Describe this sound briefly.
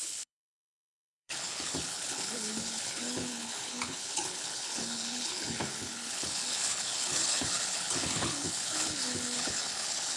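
Vegetables sizzling as they fry in oil in a kadai.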